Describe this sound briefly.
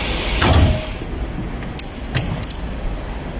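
Small metal tools and fork parts clinking and tapping during hand reassembly of a motorcycle fork leg clamped in a bench vise.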